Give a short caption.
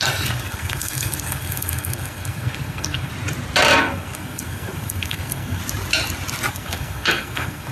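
Oil sizzling steadily as rice-paper and fish-cake sandwiches deep-fry in an aluminium wok, with frequent sharp clicks and taps of wooden chopsticks turning the pieces against the pan.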